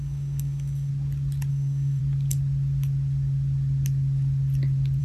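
Scattered faint clicks of strung rhinestone and seed beads knocking together and against fingernails as a beaded stretch-cord strand is knotted by hand, over a steady low hum.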